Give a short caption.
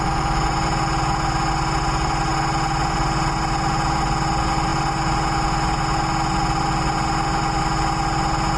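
Align T-Rex 550E electric RC helicopter in flight, heard from its own onboard camera: the electric motor, drive gears and rotors give a steady whine of several held tones over a noisy rush.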